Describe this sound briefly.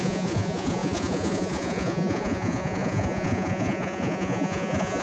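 Ocean surf breaking and washing up the beach in a steady, continuous rush, with wind on the microphone.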